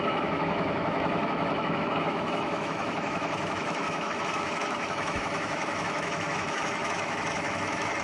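Vertical milling machine running steadily, its spindle spinning an edge finder that is being brought up to the vise jaw to locate the part's edge.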